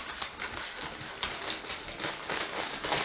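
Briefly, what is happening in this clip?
Plastic packaging crinkling and rustling as a backpack is handled in its wrapper.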